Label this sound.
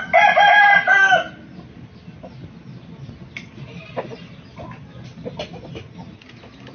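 rooster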